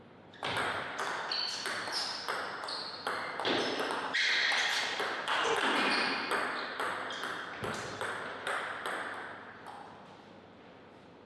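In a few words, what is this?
table tennis ball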